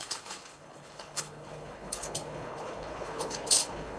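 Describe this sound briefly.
Hands rummaging in clear plastic bags of small hardware: light clicks and clinks of small metal parts.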